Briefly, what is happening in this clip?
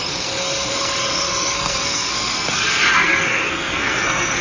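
Upright vacuum cleaner, a yellow Dyson, switching on.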